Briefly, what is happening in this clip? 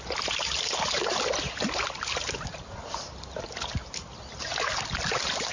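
Golden retriever splashing through a muddy puddle: irregular sloshes and splashes of water as it wades and pushes its face through the mud.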